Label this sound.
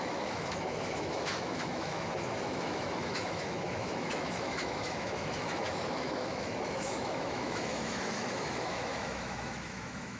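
train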